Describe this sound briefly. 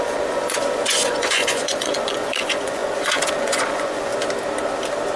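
Scattered small clicks and taps of hands, tweezers and a small screwdriver reassembling an Xbox One disc drive: seating the daughter board and its ribbon cable and fitting the metal drive cover.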